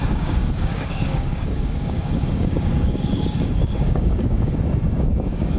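Steady low rumble of wind and road noise from a moving vehicle, heard from on board.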